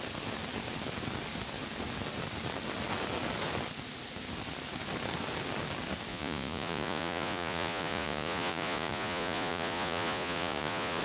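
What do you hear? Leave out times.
Rows of high-speed spandex yarn covering machines running together: a steady air-jet hiss over a low machine hum.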